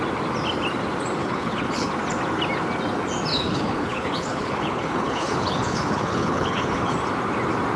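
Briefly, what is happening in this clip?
Small birds in a cattail marsh chirping and calling over and over, many short high notes, over a steady low background hum.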